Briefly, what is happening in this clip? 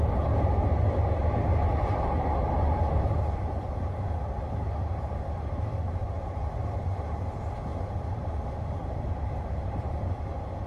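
Train running at speed, heard from on board: a loud, steady rumble and rush of wheels on the rails and the carriage.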